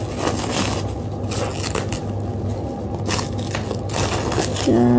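Clear plastic wrapping crinkling and crackling in irregular bursts as hands pull and peel it off a small potted plant.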